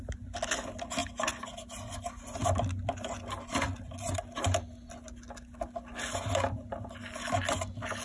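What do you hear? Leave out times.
Irregular scraping and rubbing as a fountain pump's power cord is handled and pushed against the concrete fountain base, with low knocks now and then and a faint steady hum underneath.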